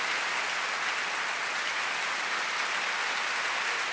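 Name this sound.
audience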